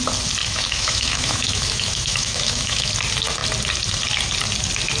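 Finely chopped garlic sizzling and crackling in hot ghee in a wok, stirred with a silicone spatula.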